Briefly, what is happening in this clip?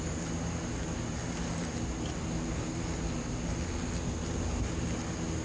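Buzzing of Asian giant hornets and honeybees around beehives, with hornets stuck on a sticky trap beating their wings, a low hum that wavers in pitch.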